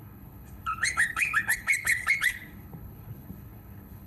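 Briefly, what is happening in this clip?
Baby cockatiel calling.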